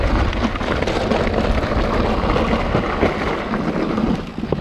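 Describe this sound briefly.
Full-suspension Orange Four mountain bike riding down a rough, rocky trail: continuous tyre noise over stones with frequent knocks and rattles as the bike hits rocks and drainage ditches.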